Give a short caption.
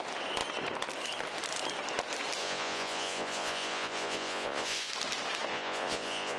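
Fireworks and firecrackers going off all over a city, a dense, unbroken crackle of countless pops and bangs blending into a steady wash of noise.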